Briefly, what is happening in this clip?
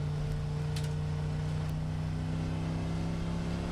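Audi race car's engine running hard on track, heard from inside its stripped cabin over road and wind noise, its pitch rising and falling several times with throttle and gear changes. Occasional sharp clicks and rattles come from the bare cabin.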